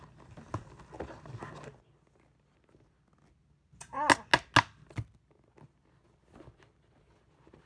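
Rustling and handling noise as things are rummaged through inside a zippered backpack, then a quick cluster of sharp clicks and knocks about halfway through.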